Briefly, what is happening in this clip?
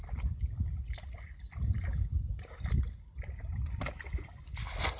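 A plastic bucket bailing water out of a shallow ditch.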